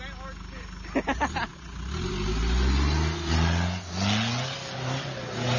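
Mitsubishi Delica L400 Space Gear van's engine idling low, then from about one and a half seconds in revving up in several rising surges under load as the van climbs a steep dirt hump in low gear.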